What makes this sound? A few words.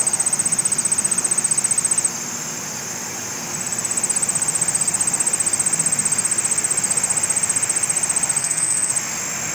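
insect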